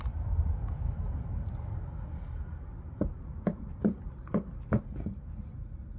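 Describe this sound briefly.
A dog chewing fresh meat taken from a hand.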